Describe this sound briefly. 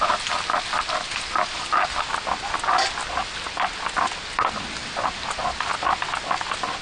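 Stone roller rocked and rubbed on a stone grinding slab (sil-nora), grinding cumin, ginger and garlic into paste.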